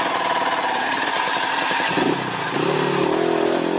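Dirt bike engine running with a rapid, uneven firing beat, with a pitched rise and wavering in the second half as it revs.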